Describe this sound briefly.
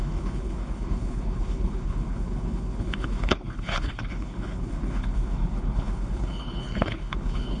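Class 158 diesel multiple unit's engine running steadily.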